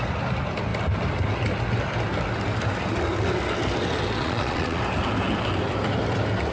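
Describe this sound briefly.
00 gauge model trains running on a layout.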